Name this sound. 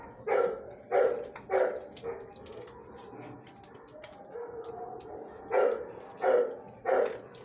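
dog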